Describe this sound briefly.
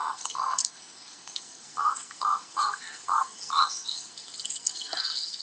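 A crow-family bird calling off-screen.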